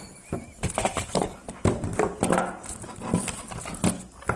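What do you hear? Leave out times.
A man laughing hard, in a string of short bursts.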